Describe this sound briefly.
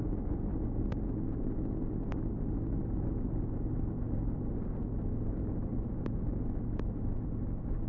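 Harley-Davidson Road King's V-twin engine running steadily at highway cruising speed, mixed with wind rush and road noise, with occasional sharp ticks.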